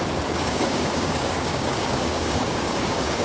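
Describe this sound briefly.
Small rocky creek rushing and splashing over boulders in a shallow cascade of rapids, a steady, unbroken rush of water.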